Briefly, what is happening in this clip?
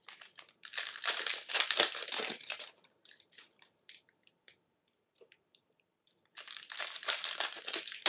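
Foil trading-card pack wrappers crinkling and tearing as packs are ripped open by hand, in two spells.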